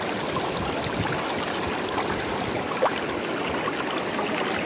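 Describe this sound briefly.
Shallow river rushing over rocks in steady rapids.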